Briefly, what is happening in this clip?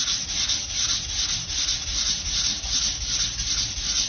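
A steel sashimi knife blade being ground on coarse abrasive.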